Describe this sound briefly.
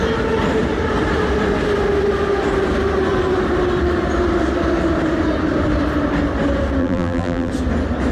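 Metro train running through a tunnel.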